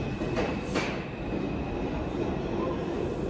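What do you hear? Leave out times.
R142-family New York City subway train running through the station with a steady heavy rumble.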